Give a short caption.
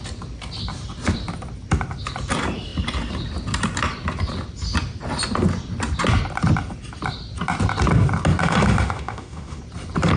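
Irregular clicks, taps and knocks of hard plastic parts and wire connectors being handled in a trolling motor's foot-pedal housing as a replacement control board is fitted.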